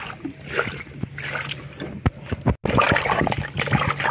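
Water trickling from a plastic jug into a pot of raw meat chunks. About two and a half seconds in it turns to louder splashing as hands rub and wash the meat in the water.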